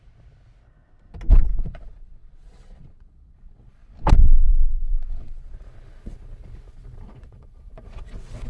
Sound effects > Vehicles
Jeep-4xe-Slow-Binaural-F2025
Jeep: door opens, closes, seatbelt fastened, car starts, slow drive. Recorded with a binaural microphone on a Zoom H6
Driving, Start-Stop, Jeep